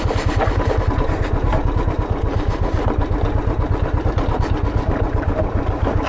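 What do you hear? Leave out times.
Royal Enfield Classic 350's air-cooled single-cylinder engine running at low revs with a steady, even beat as the motorcycle crawls over loose riverbed stones.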